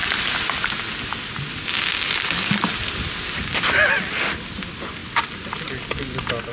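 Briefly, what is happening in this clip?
Water poured onto a hot rifle suppressor on an AK-74, sizzling and hissing as it boils off. The suppressor is still too hot to touch after firing.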